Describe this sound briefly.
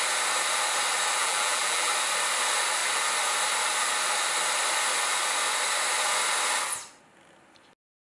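Hair dryers running steadily. The IG INGLAM MegaAIR Styler blows with an even rush of air.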